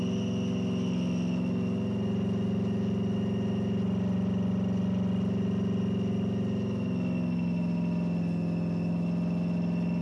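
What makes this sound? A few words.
car engine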